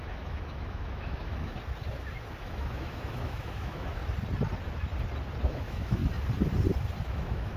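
Wind buffeting the microphone outdoors: a steady low rumble, with stronger gusts in the second half.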